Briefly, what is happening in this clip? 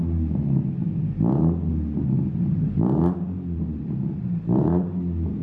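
Toyota Great Corolla engine through an NDK DK-03v3 aftermarket muffler on the original header and resonator.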